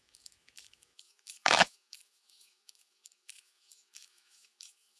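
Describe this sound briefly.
Kitten eating dry kibble from a bowl: a long run of small, rapid crunches, with a few louder knocks.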